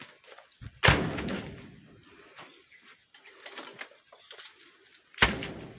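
Two heavy thuds, the first about half a second in and the second near the end, each dying away over a moment, with only faint scattered sounds between them.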